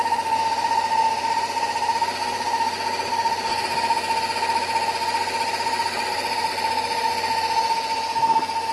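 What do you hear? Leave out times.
KitchenAid stand mixer motor running steadily with its fruit and vegetable strainer attachment, a constant whine while the auger presses tomatoes through the strainer screen.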